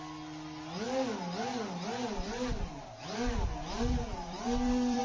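Electric motor and propeller of a foam RC delta-wing plane, throttled up and down in quick pulses about twice a second, the whine rising and falling with each pulse, then held at a steady higher speed near the end and slowly easing off.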